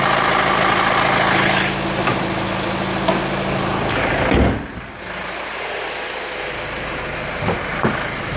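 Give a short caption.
2013 Kia Sportage engine idling steadily, heard up close over the open engine bay.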